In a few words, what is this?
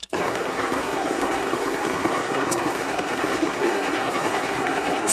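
drill press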